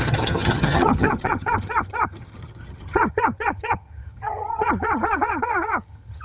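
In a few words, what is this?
beagle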